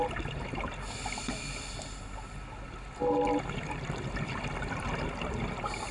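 Scuba diver's exhaled bubbles crackling and gurgling underwater. A steady humming tone cuts off just under half a second in and comes back briefly about three and a half seconds in.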